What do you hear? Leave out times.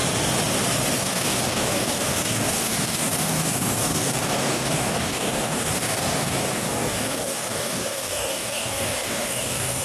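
A pack of go-karts racing around a track, engines and tyres running together.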